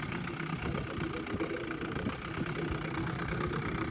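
Evinrude 7.5 hp two-cylinder two-stroke outboard motor idling steadily, freshly started.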